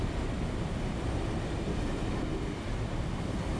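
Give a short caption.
Amtrak passenger train rolling past the platform, a steady rumble of wheels on rail.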